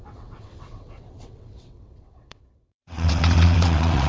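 A dog panting quickly and faintly, in a run of short, even breaths that stops just before three seconds in. Then a loud, steady low rumble starts suddenly.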